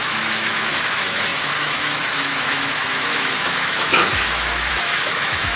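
Asparagus and ham sizzling steadily in a frying pan, with a short sharp click nearly four seconds in as more ingredients go into the pan.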